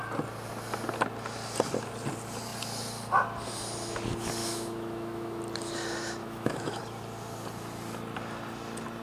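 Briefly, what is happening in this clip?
Plastic MC4 solar-cable connectors and inline fuse holders being handled: scattered sharp clicks and short knocks as the connectors are pulled apart and pushed together, with cable rustling and scraping. A steady low hum runs underneath.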